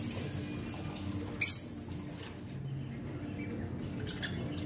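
Small caged parrots chirping, with one loud, shrill call about one and a half seconds in and fainter calls near the end, over a steady low hum.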